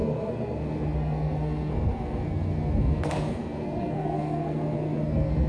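A machine running with a steady hum. There is a sharp click about three seconds in and a low thump near the end.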